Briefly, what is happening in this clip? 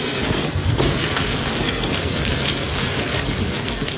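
Bicycle tyres rolling and crunching steadily over a fine-gravel trail.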